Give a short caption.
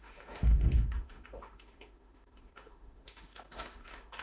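Small paper sachets of baker's ammonia being handled and torn open: paper crinkling with many small sharp clicks.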